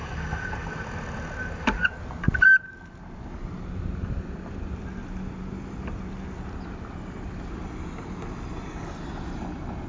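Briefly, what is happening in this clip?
Road traffic heard from a bicycle on a city highway.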